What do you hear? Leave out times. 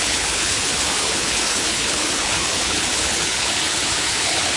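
Waterfall splashing into a rock pool: a steady, even rush of falling water.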